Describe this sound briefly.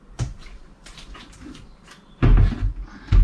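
Nespresso Lattissima Pro capsule machine being gripped and lifted off a wooden worktop, with a short scraping rustle.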